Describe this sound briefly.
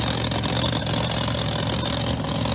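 Pro Mod drag cars' big V8 engines idling loudly and steadily at the starting line.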